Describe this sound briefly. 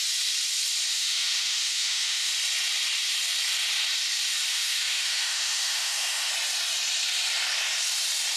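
Loud, steady hiss of steam from the open cylinder drain cocks of Southern Railway 'Battle of Britain' class steam locomotive No. 34072 as it moves off, with a few brief dips late on.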